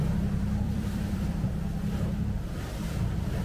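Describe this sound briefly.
Canal taxi boat under way: its engine running with a steady low drone, with water rushing along the hull.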